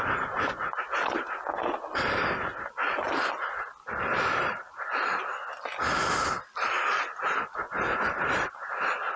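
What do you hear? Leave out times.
A person breathing hard close to the microphone, in quick irregular puffs with sniffs.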